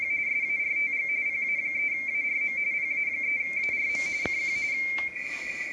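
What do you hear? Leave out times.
Amateur radio RTTY signal received on the Icom IC-7100 transceiver's speaker on 40 metres: a station calling CQ. It is a warbling tone flicking rapidly between two close pitches, the mark and space tones of the frequency-shift keying.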